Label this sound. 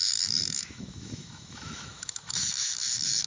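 fishing reel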